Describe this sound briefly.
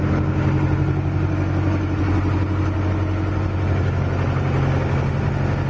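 Small passenger boat's engine running steadily with a low hum, over water rushing along the hull.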